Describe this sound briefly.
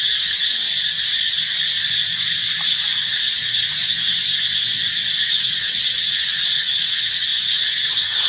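Steady high-pitched drone of an insect chorus, unbroken and even in level throughout.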